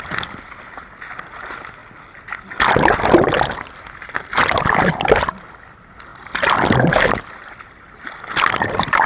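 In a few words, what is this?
water splash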